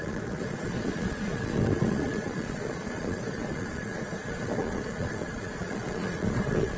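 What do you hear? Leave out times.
Large soft grout sponge squeezed repeatedly in soapy water and foam.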